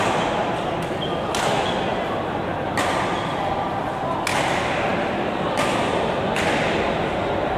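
Badminton rally: rackets striking the shuttlecock in sharp cracks about every second and a half, six hits in all, each with a short echo, over a steady background murmur.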